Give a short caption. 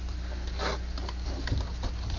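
Soft handling sounds of trading cards: a few light taps and rustles.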